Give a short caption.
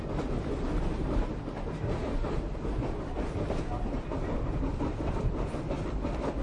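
Running noise of a moving heritage steam train's carriage heard from on board: a steady rumble, with the wheels clicking over the rail joints.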